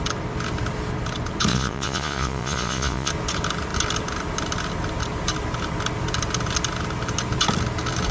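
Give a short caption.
Servo-driven wooden ball-and-beam rig working: faint, rapid irregular clicking over a low steady hum.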